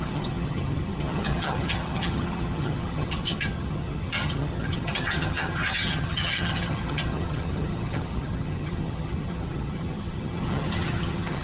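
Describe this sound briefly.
Clusters of metal clicks and clinks from a boat trailer's bow winch and safety chain as the winch strap and chain are released from the boat's bow eye, over a steady low engine idle.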